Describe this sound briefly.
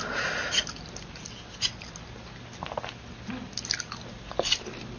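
People chewing and biting food close to the microphone, with many short clicks, smacks and crunches scattered throughout. A faint steady low hum runs underneath.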